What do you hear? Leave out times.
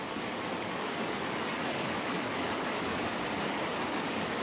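Whitewater rapids rushing over boulders in a creek.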